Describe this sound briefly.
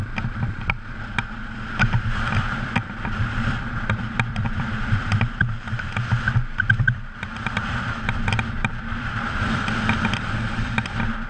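KTM off-road motorcycle engine running at fairly steady revs while riding a rocky track, with rattling and clicking from the tyres and chassis over loose stones.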